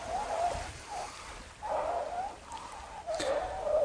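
Singing sand squeaking under palms pressed and swept across a beach: a faint, wavering whistle-like tone that comes and goes four times.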